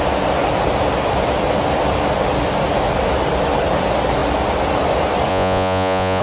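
Rainstorm: rain falling steadily, an even, unbroken hiss.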